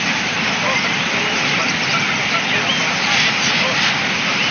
Otmoor RSPB reserve, Oxford, UK - Starlings coming in to roost after murmuration
An estimated 50,000 birds roosted in the reed beds during the winter months, and large numbers still do. I put the recorder in a Hawthorn bush and retreated to some cover to watch the birds coming in to roost in the reed beds. Greylag geese flew over at various points and Mallard and other wildfowl can be heard, along with a couple af light aircraft of course....Sony M10 with built in mics.